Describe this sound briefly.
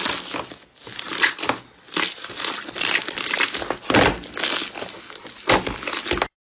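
Fluffy blue slime with small foam beads mixed in, squeezed and kneaded by hand.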